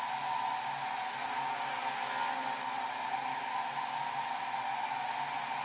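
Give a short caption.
Quadcopter with four 910kv brushless motors spinning 10x3.8 APC propellers, whining and buzzing steadily as it hovers and drifts.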